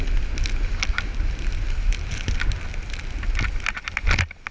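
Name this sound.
wind noise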